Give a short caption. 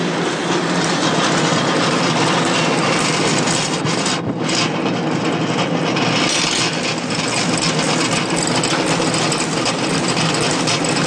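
Automatic plastic card packaging machine running: a steady, dense mechanical clatter of rapid ticks and rattles.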